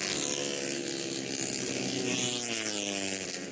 Silverstone Circuit, Towcester, UK - british motorcycle grand prix 2013 ...
moto3 fp1 2013 ...
29 August 2013